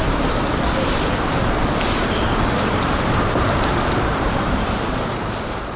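Steady background noise of a market stall, an even hiss with no clear single source, with one small tick partway through; it fades out near the end.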